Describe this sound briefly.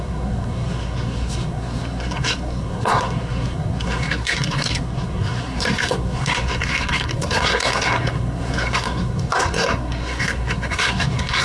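Steel pipe-threader dies and their wire spring clips clicking and clinking against each other as they are handled, with stretches of rustling paper towel, over a low steady hum.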